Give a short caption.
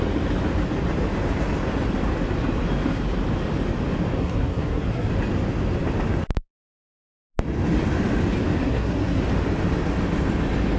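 Freight train cars rolling past close by: steady noise of steel wheels running on the rails, heaviest in the low range.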